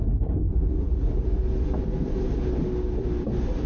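Onboard running sound of a Tokyu 9000 series electric train: a steady low rumble of wheels on the rails, with a faint steady whine from its Hitachi GTO-VVVF traction drive.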